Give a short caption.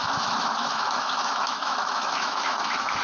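Audience applauding steadily: many hands clapping at once.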